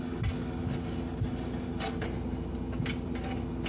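Raw chicken wing pieces being turned over by hand on a metal sheet pan, giving a few scattered light taps and soft slaps against the pan, over a steady low hum.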